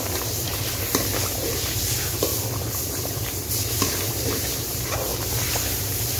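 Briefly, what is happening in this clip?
Thick dal bubbling at the boil in a pot, with a ladle stirring it and a few sharp knocks against the pot.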